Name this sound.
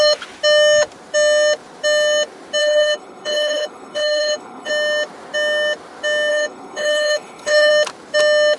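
car warning chime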